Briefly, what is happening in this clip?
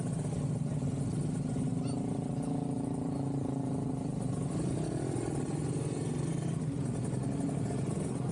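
Motorcycle and car traffic crawling in a city jam: engines running at low revs make a steady low drone. Now and then an engine's pitch rises and falls as it pulls away.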